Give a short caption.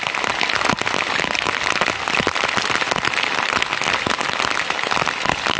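Steady rain pattering on a lake surface, a dense crackle of drops.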